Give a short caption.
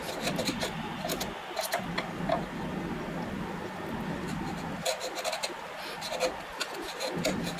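A bench chisel pushed by hand, paring waste out of a hand-cut mitred dovetail in hardwood. The edge scrapes through the wood.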